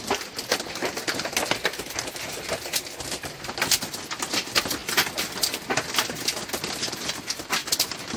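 Hail pelting the roof and walls of a truck camper, heard from inside: a dense, irregular patter of sharp hits over a steady hiss.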